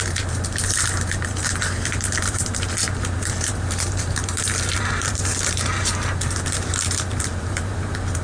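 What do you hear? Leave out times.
Foil Pokémon booster pack wrapper crinkling and crackling in the hands as it is worked open.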